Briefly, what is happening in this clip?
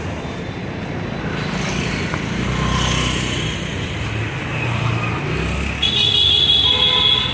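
Street traffic: car and motorcycle engines running past in a steady rumble.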